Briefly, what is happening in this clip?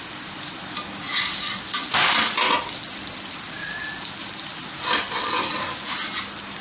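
Moong dal cutlets sizzling as they shallow-fry in a little oil on a flat griddle (tawa), a steady frying hiss.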